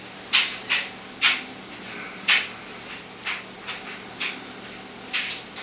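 A cat pawing and biting at a toy mouse: about a dozen short, irregular scratchy rattles and clicks, the loudest about two and a half seconds in.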